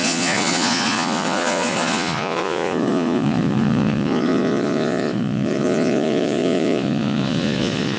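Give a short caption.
Small dirt bike engines revving as young riders pass. They rev up and down several times.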